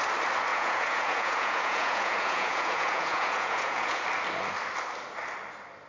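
Audience applauding at the close of a talk, the clapping dying away about five and a half seconds in.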